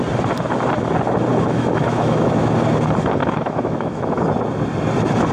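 Light propeller plane flying overhead, its engine a steady low drone, mixed with wind buffeting the microphone and the rush of surf.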